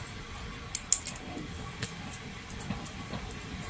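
Small craft scissors snipping frayed cotton string: a few faint, sharp snips, the loudest a quick pair about a second in, over near silence.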